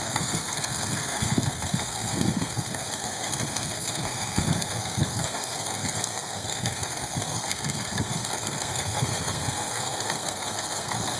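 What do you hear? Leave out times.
Feed auger system running: a steady mechanical whir and hiss with irregular low knocking and rattling underneath.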